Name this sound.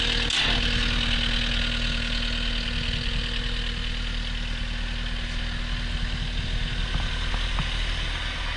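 skid steer engine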